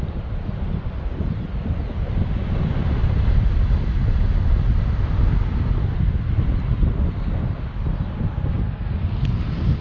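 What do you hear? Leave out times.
Wind buffeting the camera's microphone in flight on a tandem paraglider: a steady low rumble that surges louder several times.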